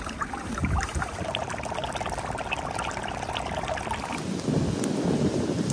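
Shallow mountain stream trickling and gurgling over stones. A little past halfway the trickle gives way to a lower, rougher rumbling noise.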